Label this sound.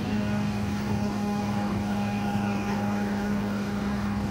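machine hum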